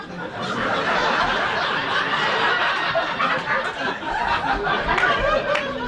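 Comedy club audience laughing hard at a punchline. The laughter swells within the first second, holds steady for several seconds and eases slightly near the end.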